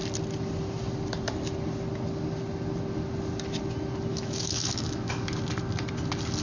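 Dry rice rattling inside a bottle as a baby shakes it: short swishing bursts at the start, about four and a half seconds in and again near the end, with small ticks of grains between them.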